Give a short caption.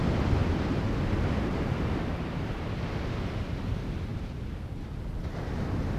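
Ocean surf washing onto a beach.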